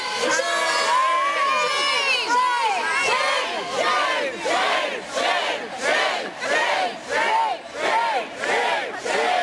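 Protest crowd chanting in unison, a call-and-response led over a microphone, settling into a fast, even chant of about two shouts a second. Near the end a loud held tone cuts in.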